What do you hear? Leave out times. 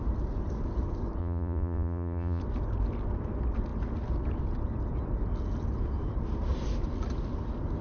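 Steady low rumbling outdoor noise with a few faint clicks scattered through it.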